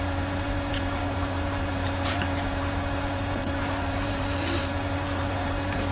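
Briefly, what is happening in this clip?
Scattered clicks of a computer mouse and keyboard keys, one or a few at a time with pauses between, over a steady low electrical hum.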